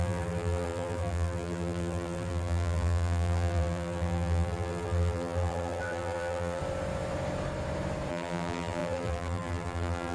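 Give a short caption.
Volvo B7LA articulated bus's diesel engine and drivetrain, heard from inside the passenger cabin under way.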